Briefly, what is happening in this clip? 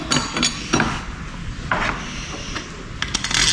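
Irregular metal clicks, knocks and clinks of hand work on a T56 transmission: a hydraulic throwout bearing being fitted and a metal measuring bracket and wrench being set against the bellhousing.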